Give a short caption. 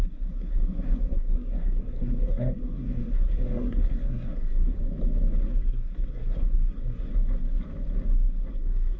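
Strong wind buffeting the camera's microphone as a loud, steady low rumble, with water rushing and splashing along a Sunfish sailboat's hull as it sails fast in heavy wind.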